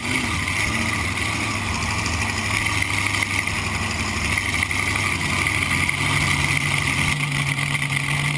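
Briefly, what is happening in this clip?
Supercharged drag boat engine running at low speed, heard onboard over water and wind hiss.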